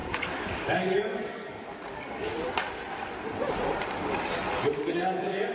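Indistinct talk of people in the stands, echoing in a large ice hockey arena, with a few sharp clacks of hockey sticks and puck, two of them standing out early and near the middle.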